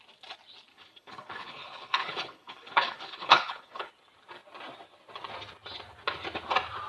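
Clear plastic packaging crinkling and rustling in short irregular bursts as earphones and their cable are worked out of a blister tray. A low steady hum comes in about five seconds in.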